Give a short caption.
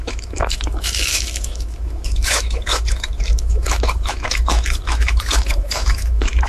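Close-up crunching and chewing of crisp-crusted fried rice cakes: a dense run of irregular crunchy bites and chews, over a steady low hum.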